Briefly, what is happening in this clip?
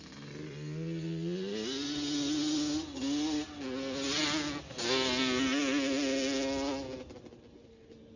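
Yamaha Banshee 350 two-stroke twin engine revving as the quad is ridden hard on a dirt track.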